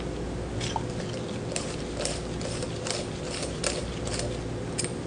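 Light metallic clicks and ticks as the left-hand-threaded sleeve nut of a PG7601 piston-cylinder module is unscrewed by hand, coming about two to three a second through the middle stretch, over a steady low hum.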